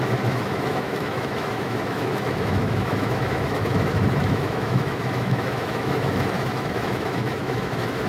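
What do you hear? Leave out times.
Heavy rain falling steadily.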